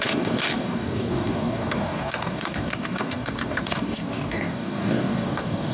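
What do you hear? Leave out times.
Sharp metal-on-metal taps of a thin metal tool driving the metal retainer out of a power steering pump to free its reservoir.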